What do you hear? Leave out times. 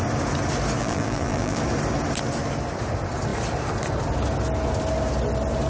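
A truck's engine and tyre noise inside the cab while driving steadily: a continuous deep rumble with a faint steady hum above it.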